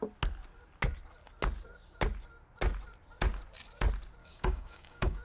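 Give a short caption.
Cleaver chopping through beef tail on a wooden chopping block.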